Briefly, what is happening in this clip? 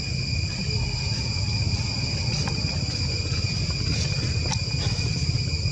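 Insects droning steadily in high, unbroken tones over a low background rumble.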